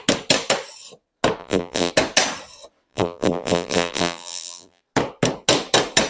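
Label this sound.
lead dresser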